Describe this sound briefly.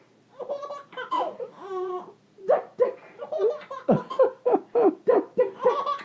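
A three-month-old baby girl laughing in short repeated bursts, mixed with a woman's laughter.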